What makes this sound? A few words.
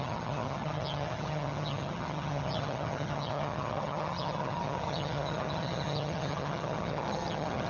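tram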